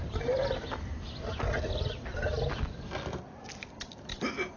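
A big cat's growls and snarls, with a sharp knock about one and a half seconds in, then a few light clicks.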